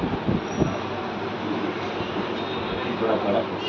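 Steady, even background noise, with a few faint snatches of speech near the start and about three seconds in.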